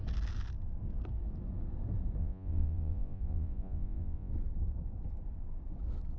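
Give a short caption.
Road noise inside a moving car's cabin: a steady low rumble of tyres and engine at a cruising speed.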